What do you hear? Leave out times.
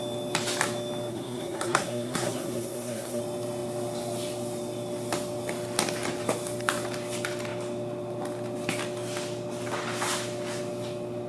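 Thick (20 mil) clear protective film crackling and crinkling as it is peeled off a car's door and rocker panel and bunched in the hands, in irregular sharp crackles with a few louder clusters, over a steady hum.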